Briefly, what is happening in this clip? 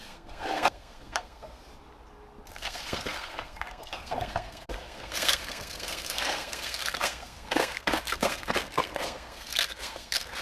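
Water splashing and sloshing in irregular bursts.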